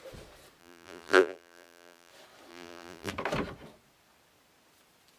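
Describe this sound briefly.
An old leather case being handled and opened by hand: scattered clicks, knocks and rustles.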